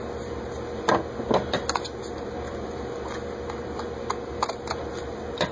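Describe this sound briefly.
Scissors cutting a 1.5-inch ribbon tail: a scattering of short sharp snips and clicks.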